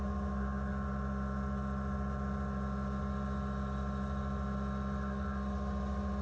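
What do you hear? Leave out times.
CNC mill's face mill cutting an aluminium block under minimum-quantity lubrication.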